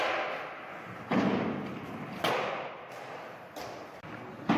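Skateboard tricks on a hardwood gym floor: four sharp board smacks of pops and landings, each ringing out in the large hall.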